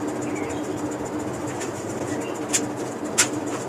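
A few light taps and clicks of puff-pastry rolls and a baking tray being handled and set down on a wooden board, about three seconds in and again near the end, over a low steady hum.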